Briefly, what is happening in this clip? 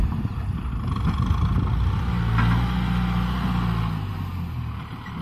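Kubota M6040SU tractor's diesel engine running under load, its pitch rising and falling as it works, with a few sharp cracks along the way.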